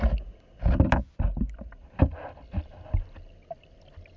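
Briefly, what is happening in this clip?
Rushing river water heard through a submerged waterproof camera housing.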